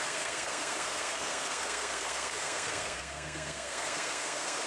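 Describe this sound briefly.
Creek water rushing and splashing over rocks in a small cascade close by, a steady, dense hiss.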